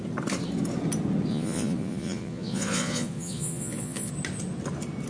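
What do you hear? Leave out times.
Metal hand tools and scooter CVT clutch parts clinking and scraping as they are handled on a concrete floor.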